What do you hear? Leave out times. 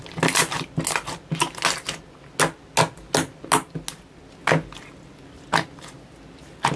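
Clear slime being stretched, folded and squeezed by hand, giving irregular sharp crackles and pops, often several in quick succession.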